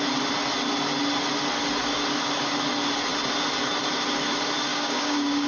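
Countertop blender running steadily at high speed, pureeing a thick, jammy cooked cranberry mixture; its motor hum holds one pitch, then falls in pitch and winds down as it is switched off at the end.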